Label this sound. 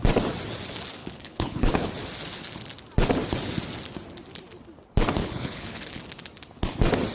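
fireworks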